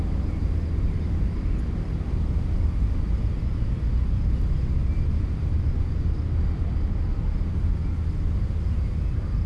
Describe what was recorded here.
flowing grass, city traffic from distance